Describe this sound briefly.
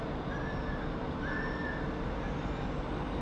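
Bus diesel engine idling close by: a steady low rumble.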